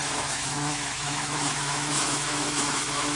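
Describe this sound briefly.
Pressure washer running steadily, its motor humming under the hiss of the water jet blasting into loose soil, tilling it and tearing out weeds.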